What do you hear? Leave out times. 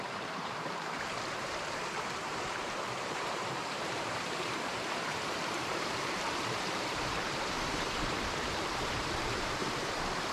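A small waterfall and rapids on the Petawawa River, water rushing steadily over rocks. The rush grows louder in a few sudden steps.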